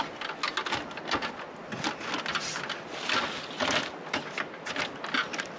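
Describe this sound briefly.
An irregular run of clicks, taps and knocks.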